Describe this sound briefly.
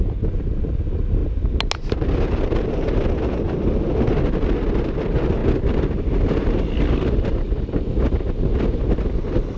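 Wind buffeting the microphone of a Honda ADV 150 scooter rider at road speed: a steady low rush.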